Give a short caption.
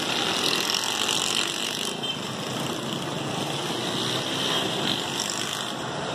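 Steady din of street traffic, a continuous engine rumble and hiss with no single vehicle standing out.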